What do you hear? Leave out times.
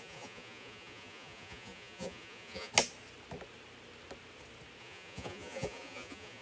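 Metal serving utensils knocking and clinking against a large glass bowl as noodles are tossed in a creamy sauce: irregular sharp knocks.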